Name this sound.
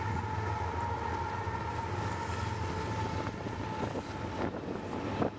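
train horn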